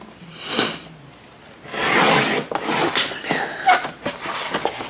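A sliding-blade paper trimmer cuts through thick paper that is collaged on both sides, making a short rasping swish about one and a half seconds in. Around it the paper rubs and slides across the trimmer, with a few light clicks.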